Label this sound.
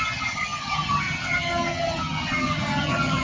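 siren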